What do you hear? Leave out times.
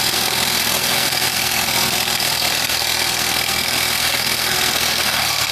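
Allis-Chalmers I40 backhoe loader's four-cylinder gas engine running steadily near idle, its note shifting a few times as the loader bucket is worked up and down.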